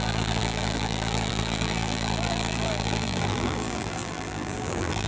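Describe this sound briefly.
Tractor diesel engine running under load as it hauls a heavily loaded sugarcane trailer over rough ground.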